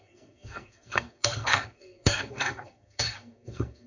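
Metal spoon stirring a dry flour-and-oat mix in a cut-glass bowl, scraping and clinking against the glass: sharp clinks about once a second with softer scrapes between.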